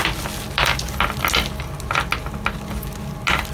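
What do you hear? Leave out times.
Pink plastic bubble-wrap bag crinkling and rustling as it is handled and opened, with a heap of ELNA 680 µF 35 V radial electrolytic capacitors clattering against each other as they spill out onto paper. The sound is an irregular run of crackles and small clicks with a few louder bursts.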